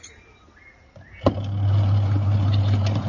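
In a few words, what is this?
washing machine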